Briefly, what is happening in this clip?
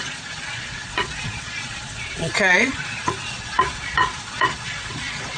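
Wooden spoon knocking against a large glass bowl while dressed pasta salad is tossed: about a dozen sharp, irregular clicks over a faint steady hiss of wet stirring.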